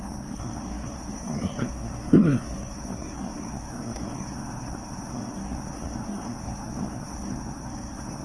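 Steady high-pitched chorus of garden insects droning without a break. About two seconds in, a short sound slides down in pitch.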